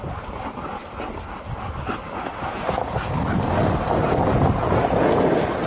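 Husky team pulling a wheeled rig along a gravel track: wheels rolling and rattling over gravel, with wind on the microphone and no barking, getting a little louder about halfway through.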